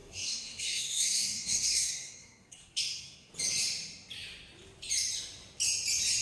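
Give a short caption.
Birds chirping.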